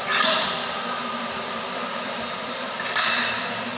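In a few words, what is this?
machine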